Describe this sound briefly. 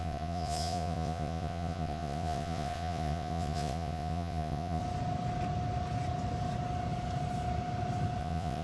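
TTC Bombardier T1 subway train leaving a station platform and moving into the tunnel: a steady low rumble with one constant tone held throughout.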